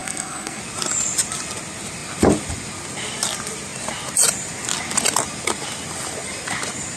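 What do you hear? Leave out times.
Knife cutting into a fresh cabbage head and its crisp leaves cracking and snapping off: scattered short crunches and clicks. One sharp knock.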